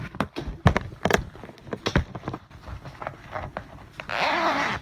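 BrailleNote Apex carrying case being handled and flipped down: several sharp clicks and knocks, then a rasping rustle lasting most of a second near the end.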